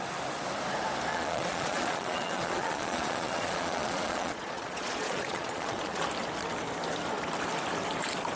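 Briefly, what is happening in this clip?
Steady rush of sea water and wind.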